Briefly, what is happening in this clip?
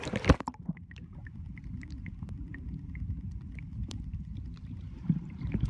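Sea water heard through an iPhone's microphone as it goes under.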